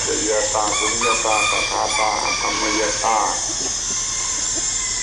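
An elderly man's slow speech through a microphone, with a steady high hiss from the recording.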